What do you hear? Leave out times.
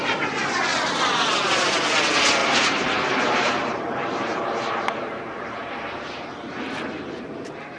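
Gas-turbine engine of a radio-controlled model BAE Hawk jet in flight: a steady rushing roar with a thin high whine.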